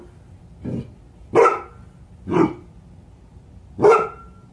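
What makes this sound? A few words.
dog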